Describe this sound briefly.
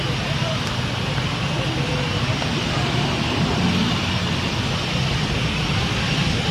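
Two rear-mounted turbofan engines of a Bombardier Global business jet running at taxi power: a steady low drone with a jet hiss.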